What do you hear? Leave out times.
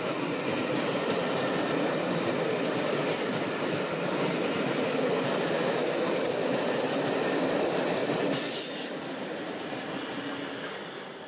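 Passenger coaches of a departing train rolling past on the rails, with steady wheel and rail noise.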